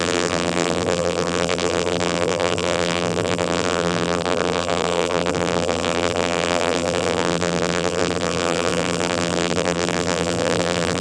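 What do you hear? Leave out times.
Late model race cars' V8 engines running at racing speed, a loud steady drone whose pitch wavers up and down as the cars lift and accelerate around the track.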